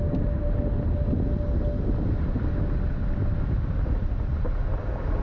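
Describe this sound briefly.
4WD SUV driving on a rough unpaved mountain road.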